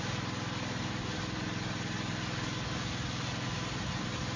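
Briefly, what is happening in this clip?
Small ride-on sweeper with a large rotary brush running steadily.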